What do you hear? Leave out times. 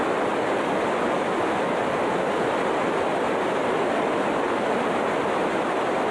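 Steady rushing of water, an even hiss-like noise with no distinct events.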